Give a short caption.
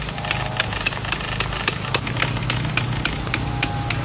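A kitchen knife working a peeled green mango.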